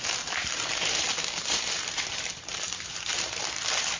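Clear plastic packaging crinkling as it is handled: a continuous crackle of many small clicks.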